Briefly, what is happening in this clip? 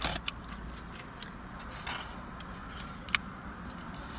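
Close-up eating sounds: tortilla chips crunching and crinkling as they are picked from a fibre bowl of food and chewed.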